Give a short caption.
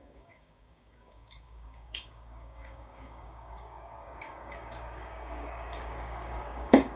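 Sharp small clicks and rustling from hands handling fishing line, a clear plastic spool case and steel nippers.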